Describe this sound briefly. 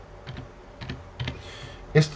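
Computer keyboard being typed on, scattered keystrokes entering numbers.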